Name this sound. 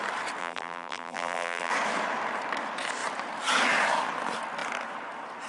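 ice skates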